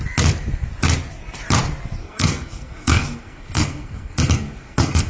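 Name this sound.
ball bouncing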